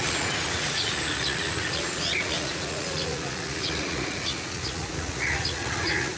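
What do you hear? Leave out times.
Small birds chirping now and then, with short high calls scattered throughout, over a faint low outdoor rumble.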